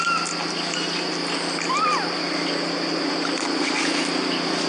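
A few short whistle-like animal calls, each rising then falling, one just after the start and another about two seconds in, over a steady high drone and a low hum.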